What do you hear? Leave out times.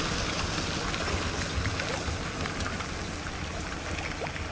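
Mercury outboard motor idling steadily on a fishing boat, with wind on the microphone.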